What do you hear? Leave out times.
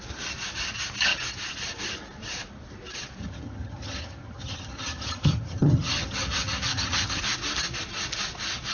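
A cloth rubbing antique wax into the edges of an oak board in quick back-and-forth strokes.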